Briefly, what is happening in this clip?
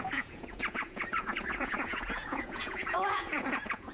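A flock of ducks quacking: many short calls overlapping one another throughout.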